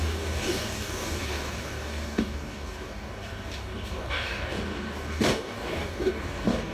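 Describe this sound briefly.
Cardboard boxes being handled on a roller conveyor over a steady low rumble of warehouse noise, with a few sharp knocks as boxes are set down and pushed.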